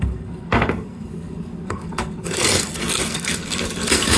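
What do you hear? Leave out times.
Chef's knife cutting garlic cloves on a plastic cutting board.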